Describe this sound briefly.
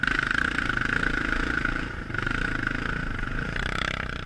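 ATV engine running under throttle over a rough trail, easing off briefly a few times and picking up again.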